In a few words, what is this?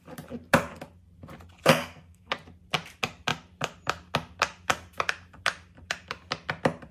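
pop-it toy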